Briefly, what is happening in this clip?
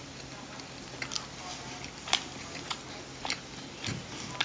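Close-miked chewing and mouth sounds of a man eating a Filet-O-Fish sandwich: faint, scattered short wet clicks at an irregular pace, over a low steady hum.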